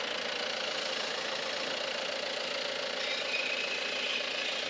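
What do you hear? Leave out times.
Diesel engine of a John Deere tractor fitted with a front pallet fork, running steadily close by.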